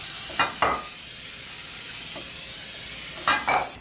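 Aerosol cooking spray hissing steadily as it coats a casserole dish, cutting off sharply near the end. A few short knocks of dishware come through the hiss.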